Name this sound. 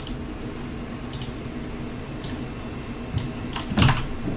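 computer mouse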